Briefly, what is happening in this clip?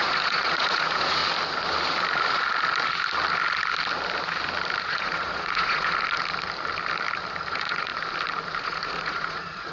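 A Cessna T210's engine and propeller running at low power while the plane rolls over a rough grass strip, with rattling and bumping from the landing gear on the uneven ground.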